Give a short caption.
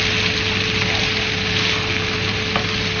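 Diced potatoes sizzling in oil in a nonstick frying pan, giving a steady frying hiss.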